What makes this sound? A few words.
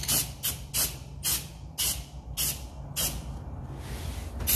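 spray can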